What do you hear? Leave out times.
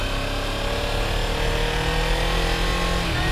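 Sport motorcycle's engine pulling away slowly from a junction.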